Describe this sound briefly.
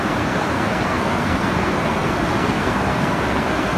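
Fast-flowing river rapids over rocks: a steady, even rush of water.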